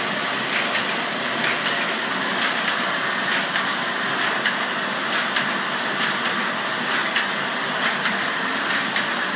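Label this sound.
folding machine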